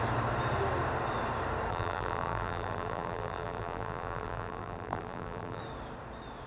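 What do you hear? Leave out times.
A low engine rumble slowly fading away.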